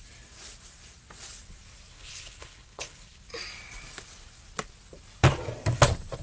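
Knocks and thuds of supplies being handled and set down while sorting slime-making things, a few light ones and then two loud ones about five and five and a half seconds in.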